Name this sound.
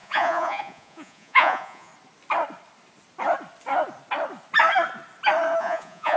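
dog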